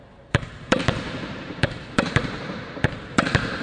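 A volleyball bouncing on a hard court and being slapped into the palm with a snap of the wrist: about nine sharp smacks, some in quick pairs, each ringing on in an echoing hall.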